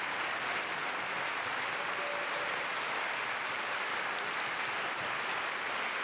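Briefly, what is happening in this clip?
Large concert-hall audience applauding steadily.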